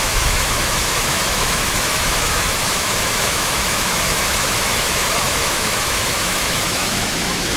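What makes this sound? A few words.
wind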